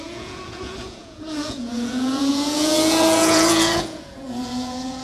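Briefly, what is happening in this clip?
Ferrari engine under acceleration.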